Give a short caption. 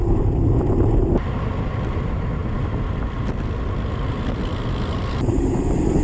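Wind buffeting the microphone of a bike-mounted camera on a fast road-bike descent, a loud, steady rumble. Its tone shifts abruptly several times.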